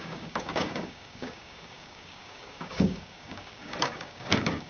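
Several separate plastic knocks and thuds as a white PVC-pipe stand is handled and lifted out of a black plastic tub, one of them a heavier thud about two and a half seconds in.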